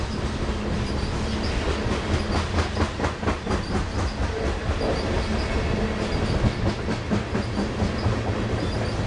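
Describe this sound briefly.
Loaded coal hopper cars rolling past: a steady rumble of steel wheels on rail with rapid, continuous clicking as the wheels cross the rail joints.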